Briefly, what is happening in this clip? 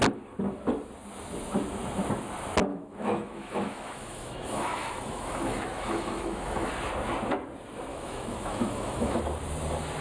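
Metal clinking and clattering as the steel bars and chains of a body-frame straightening puller are handled and fitted together.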